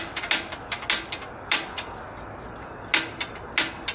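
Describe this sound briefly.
Gas patio heater's push-button piezo igniter being pressed over and over: about ten sharp clicks in uneven groups of two to four, with short pauses between them, as he tries to light a heater that has not been used for a long time.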